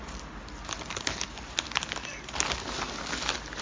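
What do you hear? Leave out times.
Crinkling and scattered crackles of a candy wrapper being handled close to the microphone while a piece of sour-powder candy is eaten.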